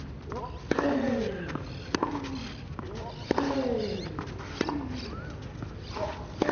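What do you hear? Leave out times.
A tennis rally on clay.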